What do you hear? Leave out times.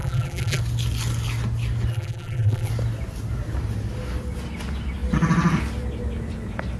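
A ewe's low bleats to her newborn lamb.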